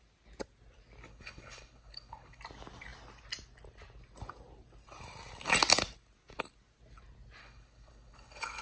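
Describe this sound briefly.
Chimpanzee biting and chewing a mini watermelon, crunching into the rind and flesh in irregular bites.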